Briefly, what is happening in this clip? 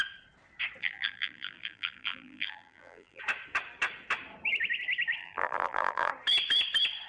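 Myna singing: quick phrases of rapid clicking chatter mixed with whistled notes and harsh, grating calls, with brief pauses between phrases.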